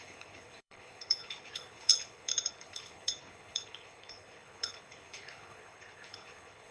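Light glass clinks as a glass of iced latte is handled, lifted and drunk from: a dozen or so short clinks over about four seconds, the loudest about two seconds in.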